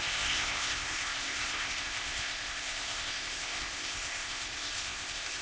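Sliced potatoes frying in hot oil in a pan, a steady sizzle.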